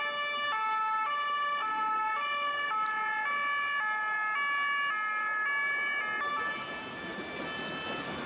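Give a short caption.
French police two-tone sirens ("pin-pon") sounding, alternating between a high and a low note.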